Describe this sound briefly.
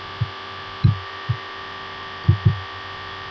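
About ten faint, irregular clicks, typical of a computer mouse being clicked while dragging points in a 3D program, over a steady low electrical hum.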